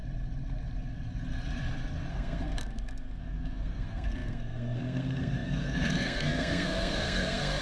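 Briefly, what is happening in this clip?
Cammed 5.3-litre V8 of a GMC Sierra pickup accelerating hard, revving up through the gears: the engine note climbs and drops at each upshift.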